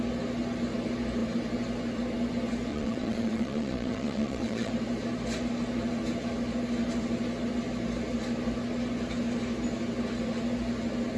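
Steady low machine hum.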